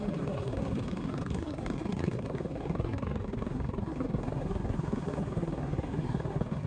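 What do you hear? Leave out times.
Mini bike engines running loudly and steadily.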